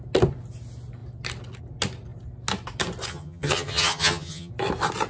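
A deck of tarot cards being shuffled and handled, giving irregular sharp clicks and taps of cards against each other and the tabletop.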